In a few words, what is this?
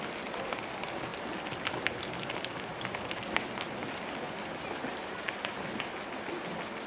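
river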